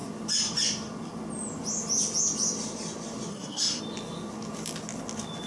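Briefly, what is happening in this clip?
Plastic zip-top bag crinkling and rustling, with clicks and knocks from a plastic powder bottle being opened and handled as feather powder is poured into the bag. The rustles come in many short, irregular spurts over a steady low hum.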